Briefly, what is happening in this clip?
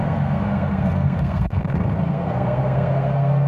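Yamaha Tricity 300 three-wheeled scooter's single-cylinder engine running steadily under way, heard from the rider's seat.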